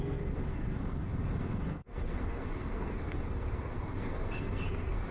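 Motorcycle engine running at low speed in city traffic, with road and wind noise, on a rider's on-board microphone; the sound breaks off for a moment about one and a half seconds in.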